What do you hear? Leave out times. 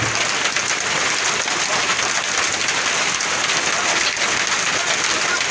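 Heavy rain pouring down and pattering on open ground.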